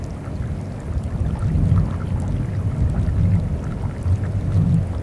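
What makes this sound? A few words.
glacier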